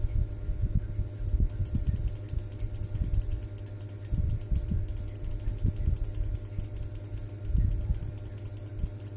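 Rapid run of faint, high, evenly spaced clicks from a computer mouse's scroll wheel turning, starting about a second in. Under it are a steady low hum and irregular low bumps of handling noise on the microphone, the loudest about a second in.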